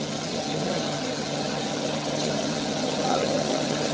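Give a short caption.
Outdoor background sound: a steady hum of the kind street traffic makes, with faint, indistinct voices.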